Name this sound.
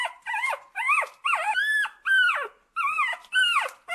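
animal calls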